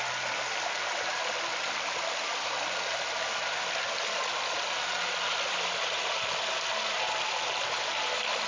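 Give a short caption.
Steady rushing and splashing of moving water in a swimming pool.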